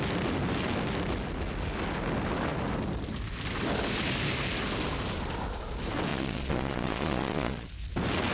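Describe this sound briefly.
Explosions and the rush of burning flames, loud and continuous.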